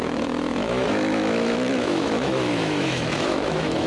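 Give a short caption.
Motocross dirt bike engine heard from a camera mounted on the bike, its pitch rising and falling over and over as the rider works the throttle and gears around the track.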